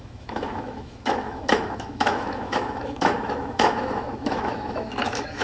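Plastic bead-and-spinner toy on a baby activity centre's tray clicking and rattling as it is handled, with irregular clicks and knocks two or three times a second.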